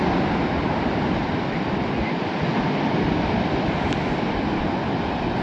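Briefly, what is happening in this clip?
Sea waves washing onto the beach, a steady rushing noise, with gusty wind rumbling on the microphone.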